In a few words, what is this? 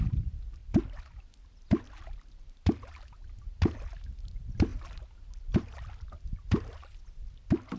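kvok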